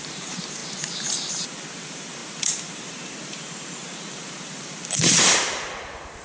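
A single shot from a .36 caliber Traditions Shenandoah percussion rifle, fired about five seconds in on a light load of 20 grains of Pyrodex 3F, with a ringing tail of about a second. A sharp click comes a couple of seconds before the shot.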